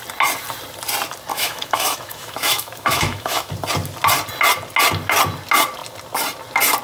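A wooden spoon scraping and knocking chopped parsley and garlic off a wooden cutting board into a pot: a string of irregular short dry knocks and scrapes, a few a second.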